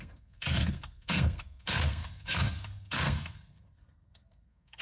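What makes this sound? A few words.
impact driver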